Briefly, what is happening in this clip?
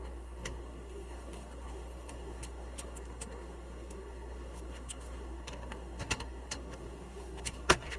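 Scattered small clicks, taps and scrapes of a metal-cased USB oscilloscope being taken apart by hand.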